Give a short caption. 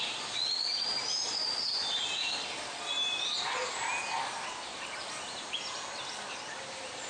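Red-whiskered bulbuls singing, faint.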